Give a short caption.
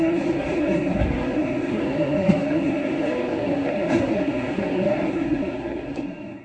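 Steady hum of bakehouse machinery, made of several constant tones, with scattered soft knocks and taps as rye rolls are shaped by hand on a floured bench.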